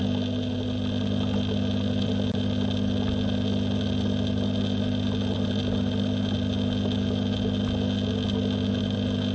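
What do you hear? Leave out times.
Steady electrical-sounding hum heard underwater in a garden pond, a low drone with higher tones above it that holds constant throughout.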